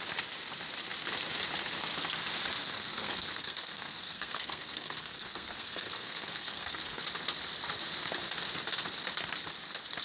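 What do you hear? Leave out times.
Hailstones about an inch across pelting a wooden deck together with heavy rain: a dense clatter of countless small impacts over a steady hiss.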